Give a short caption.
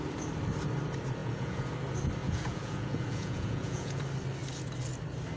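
Steady low mechanical hum, with faint rag rubbing and a few light knocks as a rag wipes down a truck's diesel fuel filter housing.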